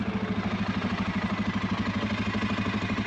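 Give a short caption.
Knocks and scrapes.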